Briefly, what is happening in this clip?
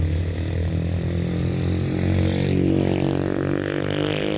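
A motor vehicle's engine runs low and steady.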